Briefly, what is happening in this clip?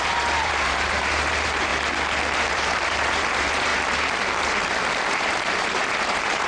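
Studio audience applauding, dense and steady throughout.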